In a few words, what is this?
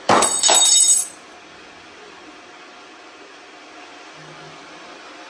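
knocking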